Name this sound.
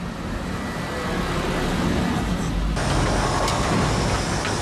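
connector click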